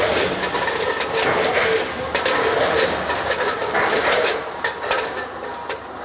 Hatotzeret 158 Jerusalem, Abady factory - Night shift in cookies factory - Abady
This is the sound of machines for cookies packaging and people working in the factory of Abady, a known cookies company in Israel.